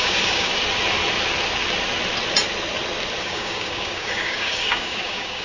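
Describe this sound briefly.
Flat rice noodles and sauce sizzling steadily in a hot wok as they are stirred, with two light taps of the utensil against the pan.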